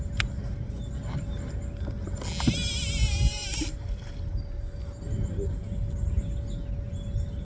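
A cast with a baitcasting reel. A short click comes first, then in the middle a loud, high whirring hiss lasting about a second and a half as the spool spins and line pays out, which cuts off abruptly when the spool stops. A low rumble of wind on the microphone runs underneath.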